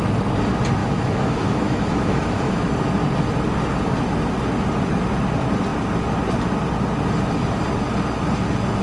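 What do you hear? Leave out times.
Steady low rumble inside the passenger cabin of a JR Kyushu KiHa 185 series diesel railcar.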